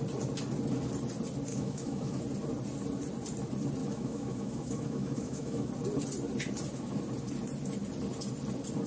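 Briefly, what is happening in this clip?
Wood fire burning with a steady low roar of flames and continual light crackling.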